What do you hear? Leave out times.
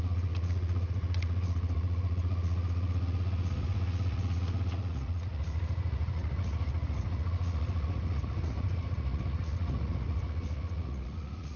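Honda Transalp 650's V-twin engine running steadily as the motorcycle rides along a dirt track.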